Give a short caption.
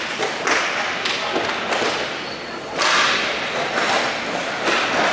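Inline hockey play on a plastic rink floor: repeated sharp clacks of sticks hitting the puck and the floor, over a steady rolling rumble of skate wheels, echoing in a large hall.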